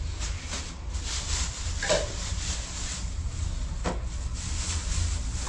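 A few scattered knocks and clatters, like wood or objects being handled, over a steady low rumble.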